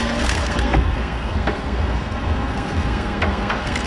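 Steady low rumble of a car heard from inside its cabin, with a few faint, sharp clicks scattered through it.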